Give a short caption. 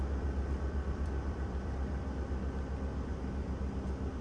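Inside a moving city transit bus: steady low engine and road rumble with a held engine tone, stepping louder a few times.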